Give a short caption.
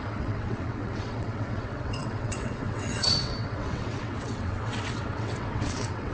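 Spatula tapping and scraping cooked orzo out of a metal bowl into a pot.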